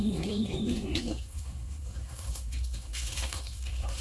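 A cat growling over raw fish, a low wavering growl that rises and falls a few times a second and stops about one and a half seconds in. Faint scattered clicks of cats chewing fish follow.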